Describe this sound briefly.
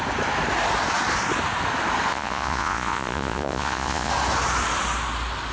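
Road traffic passing, with one vehicle going by close.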